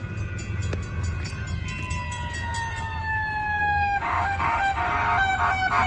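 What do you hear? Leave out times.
Fire department rescue truck siren wailing.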